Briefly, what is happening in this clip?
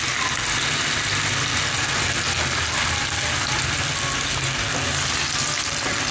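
Marinated chicken pieces sizzling in hot cooking oil in a non-stick pan, just after going in: a steady hiss that slowly dies down.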